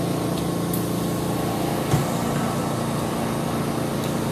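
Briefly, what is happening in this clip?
Eating sounds: chewing a mouthful of creamy penne pasta salad, with a few sharp clinks of a metal fork against the bowl, over a steady hum.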